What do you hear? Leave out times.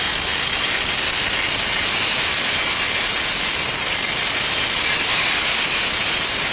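Handheld angle grinder running steadily at full speed, its disc grinding rust and old paint off the iron slats of a fire escape: a loud, unbroken grinding with a high motor whine over it.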